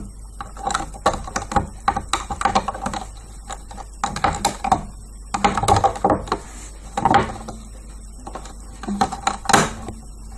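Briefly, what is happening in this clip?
Rubber loom bands and a plastic band loom being handled up close: irregular clusters of light plastic clicks and taps as the finished band design is worked off the loom's pins by hand.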